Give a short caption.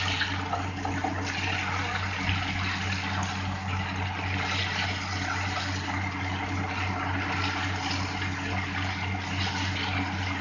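Borewell drilling rig running steadily: a deep, even engine hum under the continuous rushing hiss of water and slurry being blown up out of the bore around the drill pipe.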